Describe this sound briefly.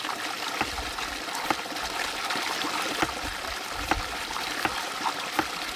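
Water trickling and splashing steadily, with many small clicks throughout and a low rumble that comes and goes.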